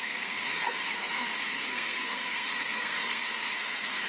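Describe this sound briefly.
Sawmill band saw running and cutting mango wood: a loud, steady, high-pitched hiss that does not let up.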